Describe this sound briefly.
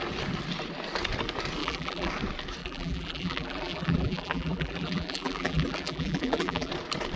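Mountain bike descending a rocky dirt trail: tyres rolling over dirt and stones, the bike rattling and knocking over bumps.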